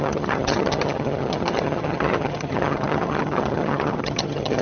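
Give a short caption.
Mountain bike ridden fast down a dirt singletrack, heard from a camera riding on the bike or rider: a steady rush of tyre and wind noise, with frequent clicks and rattles as the bike jolts over rocks and roots.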